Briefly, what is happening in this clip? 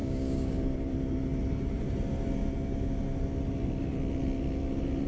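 KTM 125 Duke's single-cylinder four-stroke engine on its stock exhaust, running under way at steady revs, mixed with wind rushing over the microphone.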